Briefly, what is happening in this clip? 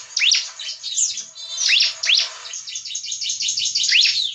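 Bar-winged prinia (ciblek) singing.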